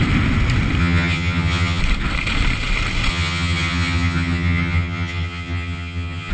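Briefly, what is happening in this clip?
Skis sliding and scraping over groomed snow, with wind rumbling on the camera microphone. The sound is a continuous rushing noise that swells and eases, with short harder scrapes here and there.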